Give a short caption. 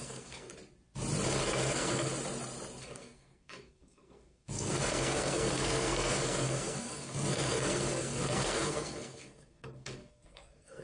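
Domestic sewing machine running in three runs of straight stitching.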